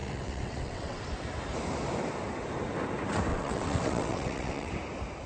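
Small waves breaking and washing up on a sandy beach, swelling louder about halfway through, with wind buffeting the microphone.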